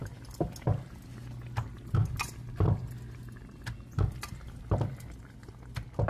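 A wooden rolling pin knocking against a wooden board as dough is rolled out, about seven sharp knocks roughly a second apart, over a steady low hum.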